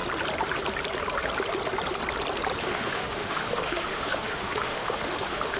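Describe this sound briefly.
Steady rushing sound of running water.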